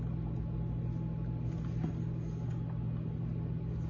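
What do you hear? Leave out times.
Wooden spoon stirring potato salad in a stainless steel bowl: faint soft scraping and scattered light clicks over a steady low hum.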